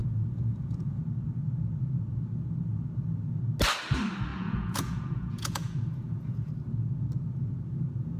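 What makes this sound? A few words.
rifle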